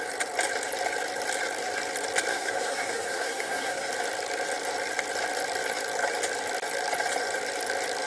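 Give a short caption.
Riding noise picked up by a bicycle-mounted Cycliq camera.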